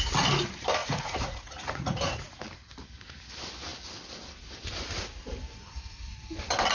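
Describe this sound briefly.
Aluminium bowls, pans and a metal cup being handled and knocked together, irregular clinks and clanks with a few louder ones.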